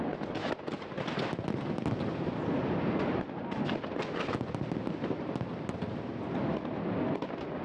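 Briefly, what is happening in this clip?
Aerial fireworks display: a continuous run of shell bursts with bangs, crackle and hissing swells.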